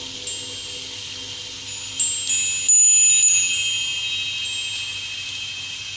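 Chimes ringing: a few high metallic strikes land close together about one and a half to three seconds in, then ring on and fade slowly over a faint low hum.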